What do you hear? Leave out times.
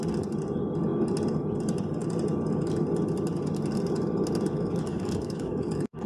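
Steady cabin noise of a Boeing 737-800 taxiing, its CFM56-7B engines at low taxi power, with a constant high whine over the rumble, heard from inside the cabin.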